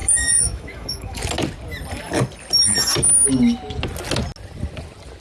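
Wooden rowing boat being rowed: oars dipping and splashing and knocking in their rowlocks several times, over a steady low rumble of wind on the microphone.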